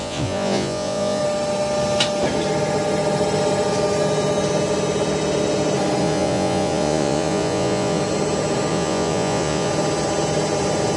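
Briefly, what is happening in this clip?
Plastic injection molding machine for bottle caps running.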